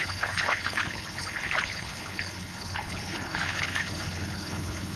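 Hooked catfish splashing and thrashing at the water's edge as it is reeled in and lifted out, with a cluster of splashes in the first two seconds and another about three and a half seconds in. Crickets chirp steadily underneath.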